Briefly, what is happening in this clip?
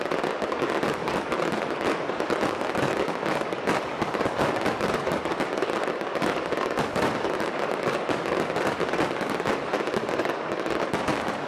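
Aerial fireworks display firing a continuous barrage: shells bursting and dense crackling with no break.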